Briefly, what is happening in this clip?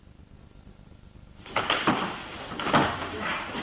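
Thuds and scuffling of bodies and feet on a training mat during a grappling exchange.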